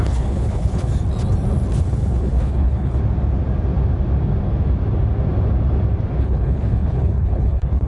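Steady in-cabin road noise of a Perodua Axia driving at 110 km/h, a loud low drone. About two and a half seconds in, the recording switches from the cabin before cheap soundproofing foam was fitted in the doors to the cabin after, and the highest hiss drops away. The meter puts the average about 3 dB lower after the foam.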